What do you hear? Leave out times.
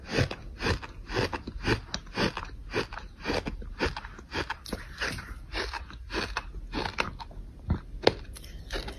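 Fine light-gold beach sand being chewed close to the microphone.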